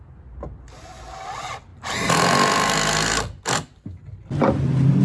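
Cordless drill spinning up and then boring into wood for about a second and a half, stopping, then running again near the end.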